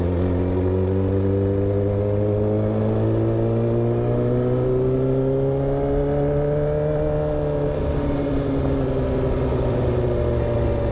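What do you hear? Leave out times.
Suzuki GSX-R1000 K8's inline-four engine running under way.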